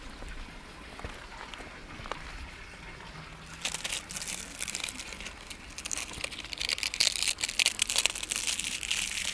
Povoa Das Leiras, Portugal, walk - PovoaDasLeirasWalk
walk through the village with binaural microphones, from time to time manipulating objects. recorded together with Ginte Zulyte. Elke wearing in ear microphones, Ginte listening through headphones.